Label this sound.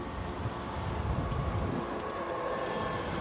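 truck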